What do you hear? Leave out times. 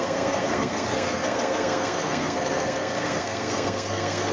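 Wood lathe spinning a wooden spindle while a hand-held gouge cuts into it: a steady mechanical whir with several held tones, under the hiss of the tool shaving the wood.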